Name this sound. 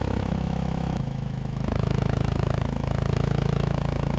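motorcycle engine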